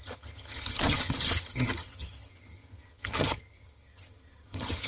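Rustling and crunching of dry leaves and foliage from footsteps and brushing through the undergrowth, in three or four separate bursts, the loudest about a second in.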